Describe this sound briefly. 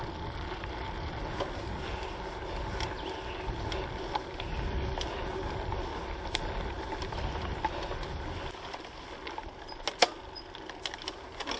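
Mountain bike riding a dirt singletrack: tyres rolling over dirt, with the frame and chain rattling over bumps.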